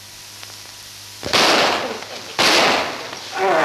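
Two sudden loud blasts about a second apart, each dying away over about a second, with a cloud of smoke bursting up around a man and a dog, on an old film soundtrack.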